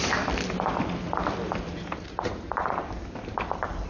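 Lawn bowls clicking against each other, a string of faint, irregular knocks as the players gather them up from the rink.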